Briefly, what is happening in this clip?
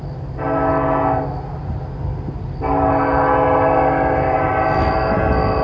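Air horn of BNSF 9101.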